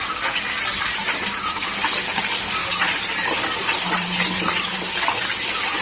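Semolina-coated fish fillets deep-frying in hot oil: a steady sizzle with scattered small pops.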